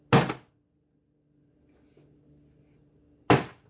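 A rubber mallet strikes wet acrylic paint poured on a canvas board, splattering it. There are three sharp hits: one just after the start and two in quick succession near the end.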